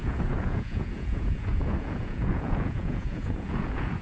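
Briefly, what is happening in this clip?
Wind buffeting the microphone: a low rumbling rush that rises and falls in gusts.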